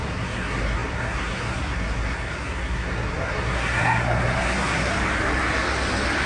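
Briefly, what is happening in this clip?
Street traffic on a rain-wet road.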